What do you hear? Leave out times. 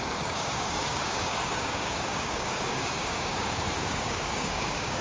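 Many jets of a large fountain splashing down into its basin: a steady rush of falling water.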